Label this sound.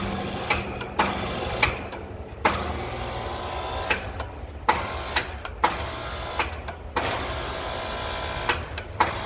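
air conditioner condenser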